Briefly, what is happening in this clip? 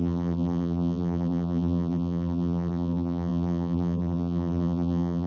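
Steady cabin noise inside an Airbus A310-325 in flight: an even, low rumble of its Pratt & Whitney turbofan engines and the air rushing past the fuselage.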